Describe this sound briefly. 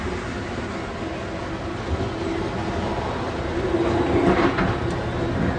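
Amtrak passenger train running, heard from inside the cars: a steady rumble of wheels on rail.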